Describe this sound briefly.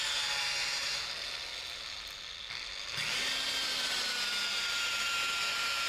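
DeWalt variable-speed rotary polisher with an orange foam pad compounding a plastic taillight lens. It starts up with a rising whine at low speed.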